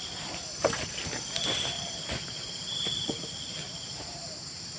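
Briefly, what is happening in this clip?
Spotted doves cooing.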